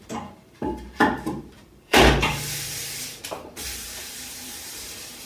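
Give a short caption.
Scattered knocks and clatter of a potter handling bats, boards and tools at the wheel.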